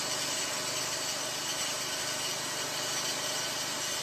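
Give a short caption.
Portable band sawmill running steadily, its small engine driving the band blade through a log.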